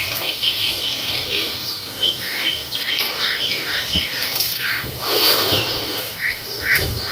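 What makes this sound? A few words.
birds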